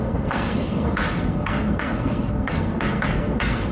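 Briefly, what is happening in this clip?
Chalk writing on a chalkboard: an irregular run of quiet short taps and scratches as the strokes are made, sometimes bunched several together.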